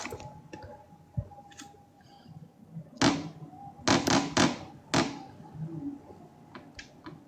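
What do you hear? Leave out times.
A series of about fifteen sharp knocks and taps at irregular intervals, some in quick clusters of two or three, over a faint steady tone.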